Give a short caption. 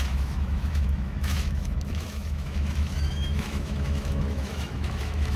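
Wind buffeting the microphone: a steady low rumble.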